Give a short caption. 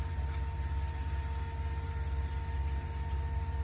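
Concrete line pump running steadily, a low rumble with a steady whine, under the hiss of a hose spraying water into the hopper.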